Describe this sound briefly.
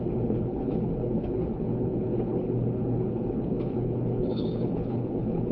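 Steady low room hum, like a fan or ventilation running.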